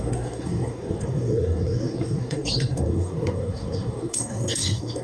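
Small birds chirping in the background in short calls, a few bunched about halfway through and again near the end, over the soft rustle and light clicks of cloth strips being knitted on a metal needle.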